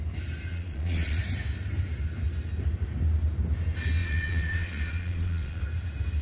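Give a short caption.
Tail end of a CSX freight train rolling past.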